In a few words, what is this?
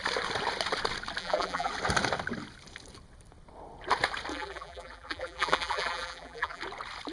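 fish splashing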